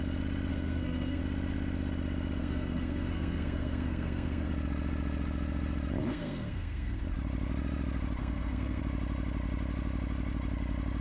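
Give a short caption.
Triumph Tiger 900's three-cylinder engine through an Arrow exhaust: it comes in suddenly and idles steadily.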